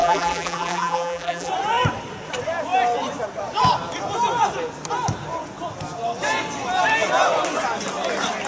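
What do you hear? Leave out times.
Players and spectators calling and shouting over one another on a football pitch, with a few sharp thuds of the ball being kicked.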